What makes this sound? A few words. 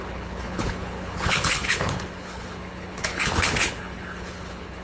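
pull starter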